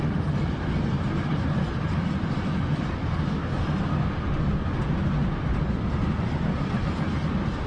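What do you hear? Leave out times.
A train running past on the track: a steady, loud rolling noise of wheels on rails that goes on without a break.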